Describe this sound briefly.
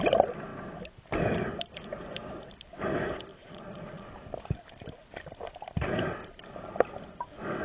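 Muffled underwater sound through an action camera's waterproof housing: a low steady wash.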